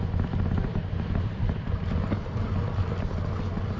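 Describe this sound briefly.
Wind noise on a bike-mounted GoPro's microphone while cycling, over the steady low rumble of bicycle and trailer tyres rolling on a paved path. A few sharp clicks or knocks.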